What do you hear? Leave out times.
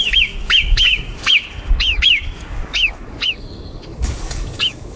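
Alpine marmot alarm calls.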